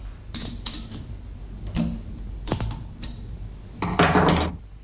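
Small metal parts clicking as a torsional spring is worked onto the QC lock sleeve of a Walterscheid K64 cam switch coupling: a series of sharp clicks, then a louder rattle lasting about half a second a little after four seconds in.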